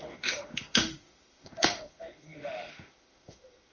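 A few faint sharp clicks, the two loudest about one second and just under two seconds in, among quiet handling noise and a faint murmured voice.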